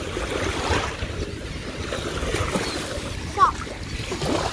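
Shallow ocean surf washing and splashing around wading children, with wind noise on the phone's microphone. A short high-pitched cry about three and a half seconds in is the loudest moment.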